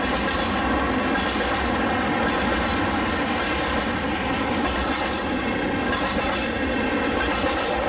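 Freight train tank cars rolling past, with steady wheel-on-rail noise. A faint, steady whine of several tones runs over it.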